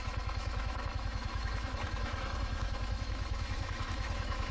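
Yamaha Filano 125cc scooter engine running steadily with a fast, even pulse as it is ridden along a dirt track, under a constant rush of wind and road noise.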